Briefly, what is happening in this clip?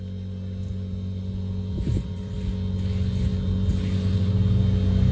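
Steady low motor hum growing steadily louder.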